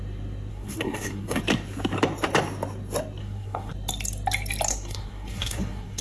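Clicks and knocks of a plastic cup lid and its whisk plunger being handled and set down on a stone countertop, with milk pouring into the plastic cup.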